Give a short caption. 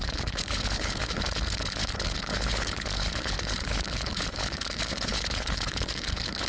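Wind buffeting the microphone of an action camera on a moving mountain bike: a loud, steady rumble.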